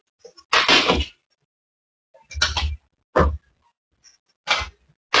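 A trading card box being opened and handled, heard as about five short scraping and rustling bursts of cardboard and packaging with silent gaps between them.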